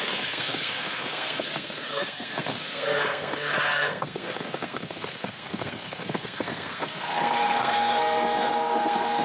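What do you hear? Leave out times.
Wood lathe spinning a vase while a gouge cuts the rim, a rough scraping with shavings coming off.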